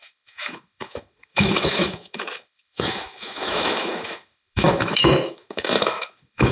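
Unpacking and handling noises: rustling in a cardboard box, then hard plastic parts clacking as the black plastic scalar ring bracket is pulled out. A sharp clack about four and a half seconds in is the loudest sound, followed by a few lighter clicks.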